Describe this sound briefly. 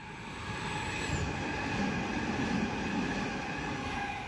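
Sydney Trains H-set electric double-deck train passing through the station at speed without stopping.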